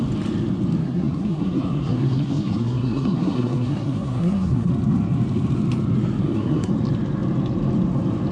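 A steady low rumble that keeps an even level throughout, with no distinct strikes or rhythm.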